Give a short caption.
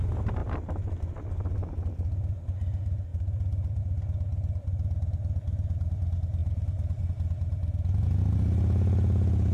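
2007 Harley-Davidson Softail Custom's V-twin engine running under way.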